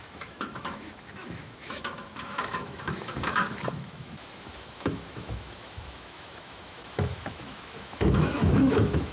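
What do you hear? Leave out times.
Handling noises of a flexible sump pump hose and a plastic water tote.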